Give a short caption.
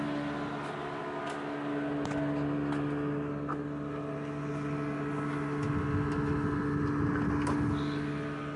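Electric shop fan humming steadily.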